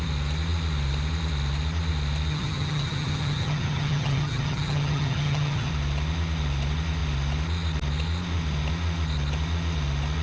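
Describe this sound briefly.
LMTV truck's diesel engine running steadily at a raised idle of about 1100 RPM, driving the air compressor while the central tire inflation system refills the tires.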